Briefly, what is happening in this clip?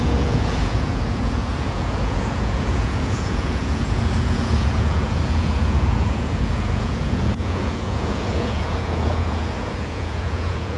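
Road traffic running steadily.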